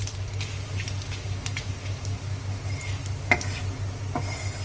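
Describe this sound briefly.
Cumin seeds and bay leaves frying in hot oil in a kadhai: a light sizzle with scattered sharp clicks and scrapes as a metal spatula stirs against the pan, over a steady low hum.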